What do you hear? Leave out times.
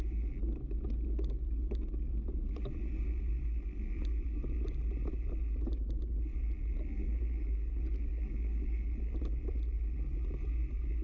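Mountain bike riding over a dirt trail: a loud steady rumble of wind buffeting the camera microphone and tyres rolling on sand, with frequent small rattles and knocks from bumps.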